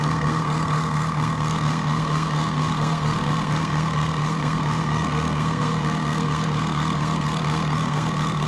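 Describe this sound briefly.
The 1974 White Road Boss truck's 8V71 two-stroke Detroit Diesel V8 runs loud and steady at a constant pitch. It is driving the rear tyres, which spin in a smoking burnout.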